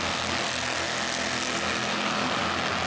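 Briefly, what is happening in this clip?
A field of Bandolero race cars running at speed around a short oval, their small single-cylinder Briggs & Stratton engines buzzing together without a break.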